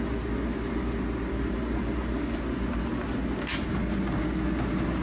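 Steady low background hum in a kitchen. A single sharp knock comes about two-thirds of the way through as the aluminium pressure-cooker pot, loaded with bear paws and offal, is lifted from the sink.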